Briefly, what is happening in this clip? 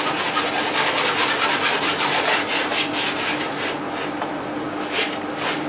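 A wide bristle brush scrubbing paint across a stretched canvas in quick back-and-forth strokes. It comes in bursts.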